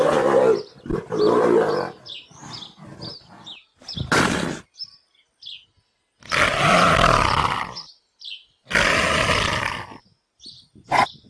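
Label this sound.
leopard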